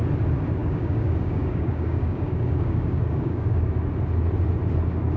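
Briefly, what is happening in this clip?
Steady low rumble of a car cruising at highway speed, heard from inside the cabin.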